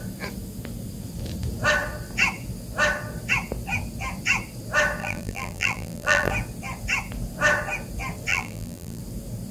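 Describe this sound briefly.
Recorded dog barks played through a smartphone's speaker from a dog bark app: many short barks, often in quick runs.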